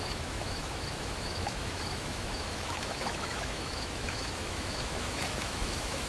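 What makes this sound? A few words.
cricket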